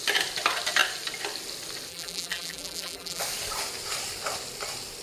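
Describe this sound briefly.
Blended spice paste frying in hot oil in a metal wok: a steady sizzle.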